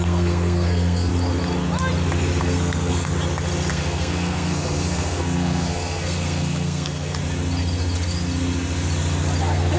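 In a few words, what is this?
car engine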